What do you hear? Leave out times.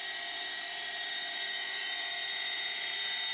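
CNC five-axis stone cutting bridge saw running, its saw blade cutting a circle into a stone slab. A loud, steady, high whine holds throughout.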